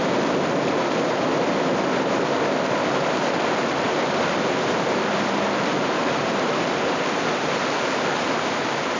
Heavy rain outside my balcony
stormy, nature, heavy